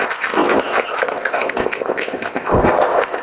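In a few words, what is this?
crowd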